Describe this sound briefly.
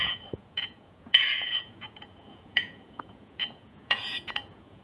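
Metal spoon scraping and clinking against a plate again and again as grated coconut is scooped off it, each stroke ringing briefly.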